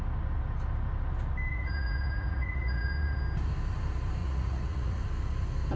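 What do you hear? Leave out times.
KR301 diesel railcar (ex-Shigaraki SKR300) idling while stopped, a steady low engine rumble with a constant whine.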